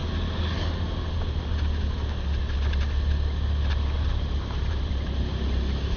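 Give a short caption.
Road traffic passing on a street over a steady low rumble.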